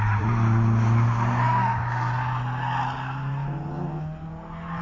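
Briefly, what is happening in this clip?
Race car engine running while its tyres squeal through the corners.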